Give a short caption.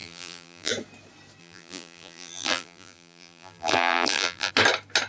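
Scattered light taps, clicks and knocks of children handling paper, wool and a small glass bowl at a glass-topped table.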